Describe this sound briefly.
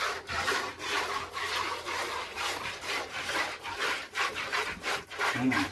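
Cow being milked by hand.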